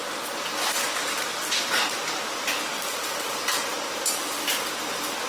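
Seasoning being shaken from a small spice jar with a sifter top: about seven short, dry rattles at an uneven pace, over a faint steady hiss.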